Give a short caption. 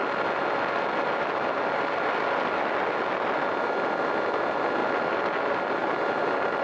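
Skywalker FPV plane's 910kv electric brushless motor and propeller running at a steady cruise throttle, picked up by the onboard camera: an unchanging motor tone over a rush of air.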